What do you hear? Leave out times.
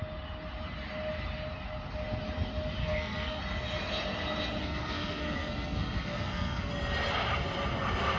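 Airbus A320neo jet engines on final approach: a steady rushing whine that grows louder as the airliner comes low past, the whine slowly dropping in pitch.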